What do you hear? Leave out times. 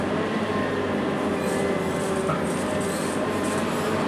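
Scania K230UB city bus heard from inside the cabin while driving: its diesel engine runs under load.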